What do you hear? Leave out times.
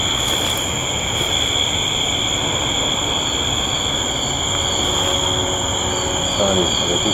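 Crickets trilling steadily at a high pitch, with faint scattered ticks in the background.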